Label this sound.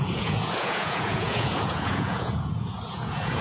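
waves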